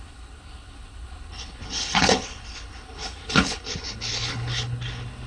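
Paper pattern sheet being handled: a few short crisp rustles about two seconds in and a single sharper tap or crinkle about three and a half seconds in. A faint low hum follows for a second or so.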